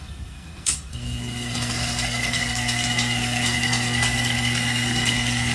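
A click about half a second in as a small bench motor switches on. The motor then runs steadily, spinning a lathe chuck and a kinked wiggle rod inside an oboe key's hinge tubing, with faint ticking over the hum. The spinning is meant to straighten and slightly expand the tubing.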